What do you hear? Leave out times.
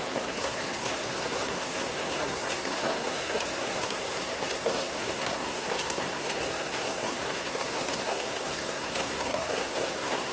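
Steady rain falling: an even wash of noise with many separate drop impacts heard as distinct ticks.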